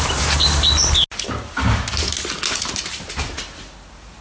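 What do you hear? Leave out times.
Wind rumbling on the microphone.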